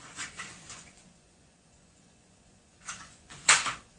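Plastic spoons being handled: a few faint rustles and clicks in the first second, then two short, louder handling noises near the end.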